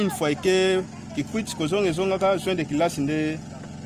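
A man speaking; only speech.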